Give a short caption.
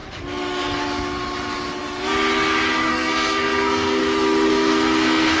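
Southern Pacific 4449, a GS-4 4-8-4 steam locomotive, working at speed with rapid, even exhaust beats (stack talk), heard from a car further back in the train.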